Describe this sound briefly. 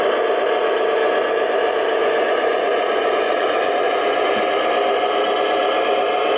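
Three-rail O scale model trains running, a steady rolling clatter.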